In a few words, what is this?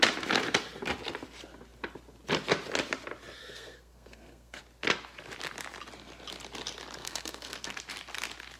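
plastic bag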